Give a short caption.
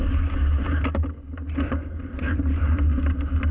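Wind rumbling on a handlebar-mounted GoPro's microphone during a bicycle ride, with tyre noise on asphalt and scattered clicks and rattles from the bike going over bumps.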